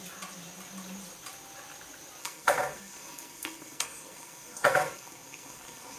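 Metal spoon scraping and clinking in a frying pan of sausages in sauce as filling is scooped out, with two louder scrapes about two seconds apart and faint light ticks in between.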